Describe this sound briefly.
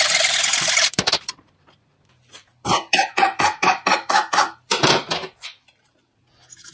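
Hacksaw cutting through a glued stack of brass lock levers held in a vise: a rasping in spells.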